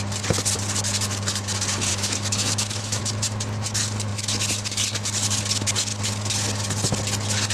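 Sandpaper rubbed by hand over the edge of a segmented utile wood sculpture: a rapid, uneven scratchy rasping. A steady low hum runs underneath it.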